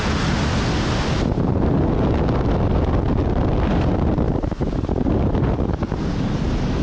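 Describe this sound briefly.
Freefall airflow blasting over an action camera's microphone during wingsuit flight: a loud, steady wind roar.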